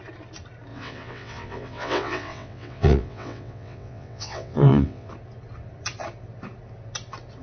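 Mouth sounds: scattered lip smacks and clicks, with a couple of short hummed 'mm' sounds and a thump about two and a half seconds in, over a faint steady low hum.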